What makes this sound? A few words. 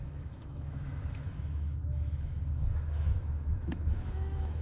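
hand tool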